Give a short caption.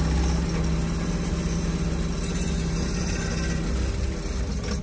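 Cat 308 mini excavator's engine and hydraulics running hard, heard from inside the cab, while old vinyl seawall sheets are pulled out.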